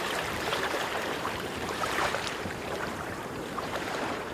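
Small waves washing and lapping onto a sandy beach, a steady wash of water with light fizzing and crackle.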